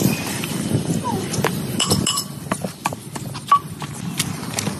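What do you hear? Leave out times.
A metal rod and hand tool scraping sand and broken mould out of a freshly cast truck brake drum, with several sharp metallic clinks as the tool strikes the drum's rim.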